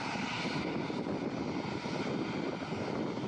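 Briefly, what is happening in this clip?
Boeing P-8A Poseidon's twin CFM56 turbofans at high power as it rolls down the runway and climbs away on a touch-and-go: a loud, steady jet roar with a faint high fan whine.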